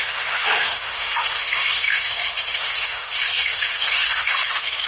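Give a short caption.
Heavy rain hissing steadily on a tiled terrace.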